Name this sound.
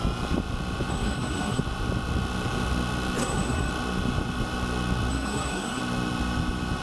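quadcopter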